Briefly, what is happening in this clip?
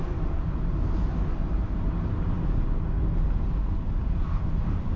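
Mazda ND Roadster driving along: a steady, low engine drone mixed with tyre and road noise.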